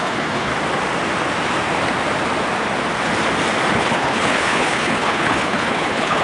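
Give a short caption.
Steady rush of water and spray from the hulls and wake of the SWATH patrol boat P-06 Cēsis running past at speed.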